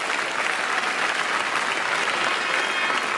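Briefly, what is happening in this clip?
Spectators' applause, steady clapping after a point ends in a badminton rally.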